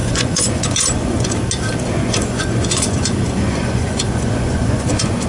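Light metallic clicks and clinks, scattered and irregular, of a small Allen bolt and the turbo's oil-feed fitting being handled and threaded in by hand, over a faint steady low hum.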